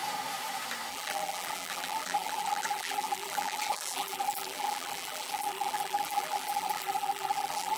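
Small clicks and ticks of a screwdriver turning small screws into 3D-printed plastic parts, and of the plastic pieces being handled, with a couple of sharper clicks near the middle. A faint steady hum runs underneath.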